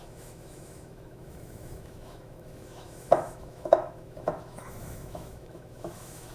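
Hands working flour and water into a shaggy pizza dough in a glass bowl: a soft, steady rubbing and pressing. A little past halfway come three sharp knocks against the bowl, about half a second apart, the first two loudest.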